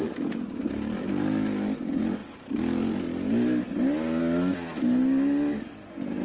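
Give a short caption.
Beta 250RR two-stroke dirt bike engine under constant throttle changes while riding a trail, its pitch rising and falling again and again, with short drops in loudness as the throttle is rolled off.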